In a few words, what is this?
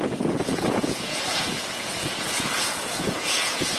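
diesel locomotive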